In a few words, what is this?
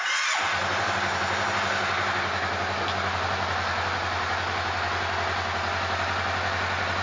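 motorcycle engine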